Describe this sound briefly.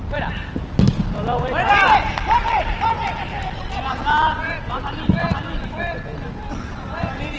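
Footballers shouting to each other across the pitch, with a few sharp thuds of the ball being kicked.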